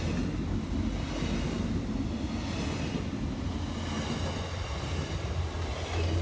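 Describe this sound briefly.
Container freight train wagons rolling past close by.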